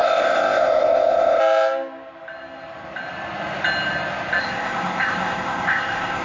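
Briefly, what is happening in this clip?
Norfolk Southern diesel locomotive's multi-note air horn sounding long, long, short, long, the grade-crossing signal, as the lead units pass. Between the blasts the locomotives' diesel engines run and the wheels clack over the rails.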